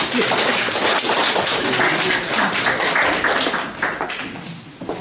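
Audience applauding, a dense patter of hand claps that fades out about four and a half seconds in, with voices mixed in.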